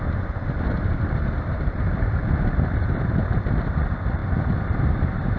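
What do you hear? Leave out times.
Wind rushing over the microphone of a camera mounted on a moving motorcycle, with the Yamaha Ténéré 250's single-cylinder engine running beneath it. The sound is a steady, dense rush.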